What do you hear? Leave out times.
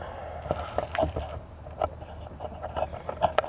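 Irregular clicks, taps and scrapes of hands handling a drone right beside its onboard camera's microphone.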